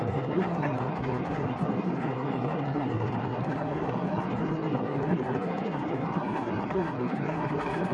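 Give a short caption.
Inside a semi-truck's cab while driving: a steady drone of engine and road noise, with a faint whine that drifts slowly in pitch and scattered light rattles.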